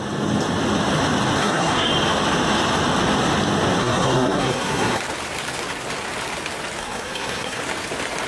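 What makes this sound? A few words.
rain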